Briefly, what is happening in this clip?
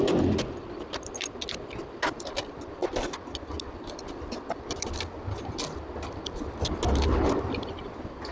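Steel bolts clinking as they are set by hand into the bolt holes of a Honda CG125 aluminium crankcase, with many light metallic clicks and taps.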